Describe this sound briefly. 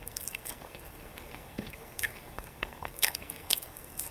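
Close-miked chewing and biting of fast food: soft, wet mouth sounds with scattered small crunches and clicks.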